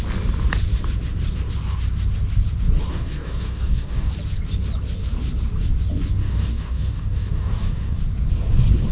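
Fingers scratching a cat's fur under its chin and along its cheek: a quick series of soft scratching strokes, with a low rumble underneath.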